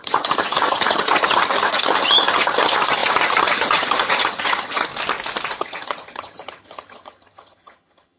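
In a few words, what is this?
applause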